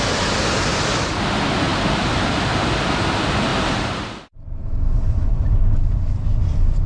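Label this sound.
wind, camper van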